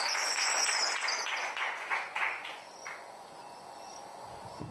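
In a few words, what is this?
applause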